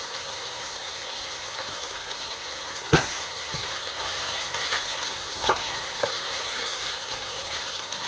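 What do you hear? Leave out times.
Lamb pieces and onions sizzling as they fry in a large pot, stirred with a wooden spoon.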